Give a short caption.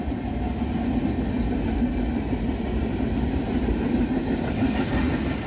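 Freight cars of a Union Pacific manifest train (tank cars and covered hoppers) rolling past at speed: a steady, loud rumble of steel wheels on rail with the clickety-clack of wheels over rail joints.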